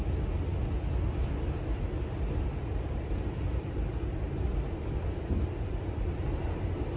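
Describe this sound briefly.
New York City subway A train running through the tunnel, heard from inside the car.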